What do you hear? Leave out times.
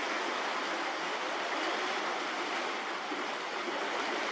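Steady rushing noise, even and without distinct events, of the kind made by wind or running water.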